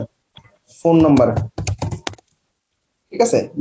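Computer keyboard keystrokes: a quick run of clicks about halfway through, as a phone number is typed into a web form. Short stretches of a man's speech come at the start, just before the keystrokes and near the end.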